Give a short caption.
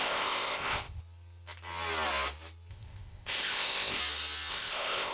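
Small motor of a homemade table saw buzzing, its spinning blade cut from the bottom of a tin can, as clear plastic is fed into it. Three loud rasping cuts.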